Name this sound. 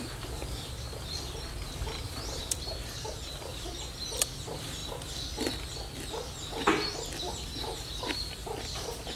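farm animal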